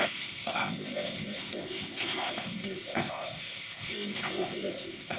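Steel spatula stirring diced onions and green chillies sizzling in oil in a nonstick frying pan, with a sharp scrape or tap of the spatula on the pan about once a second. The onions have just gone into the hot oil to fry.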